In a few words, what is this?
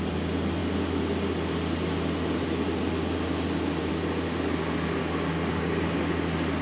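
excavator engine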